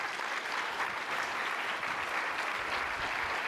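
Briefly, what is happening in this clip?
Audience applauding, dense and steady, breaking out all at once.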